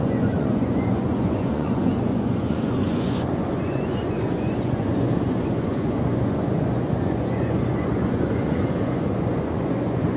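Steady, faint outdoor background noise with a few faint high chirps about three to four seconds in.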